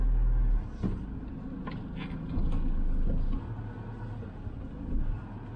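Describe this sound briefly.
Motorhome driving, its engine and road rumble loud and low.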